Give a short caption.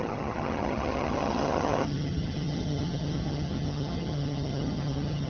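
Surf washing in and foaming over sand.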